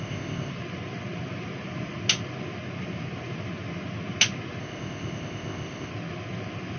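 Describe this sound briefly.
Steady hum of a kitchen exhaust fan.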